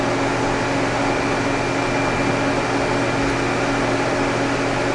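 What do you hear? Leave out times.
Steady hum of a running cooling fan.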